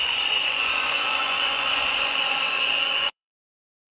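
Stadium crowd noise: a large crowd cheering, with a steady shrill drone above it, which cuts off suddenly about three-quarters of the way through.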